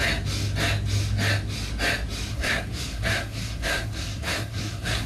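A man's short, sharp exhalations sniffed out through the nose in a steady rhythm of about three a second, one with each downward bounce of a squatting yoga breathing exercise.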